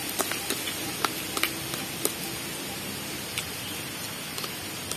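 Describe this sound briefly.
A metal spoon clicking and scraping in a thin plastic food container as someone eats from it, in scattered sharp clicks at irregular intervals over a steady background hiss.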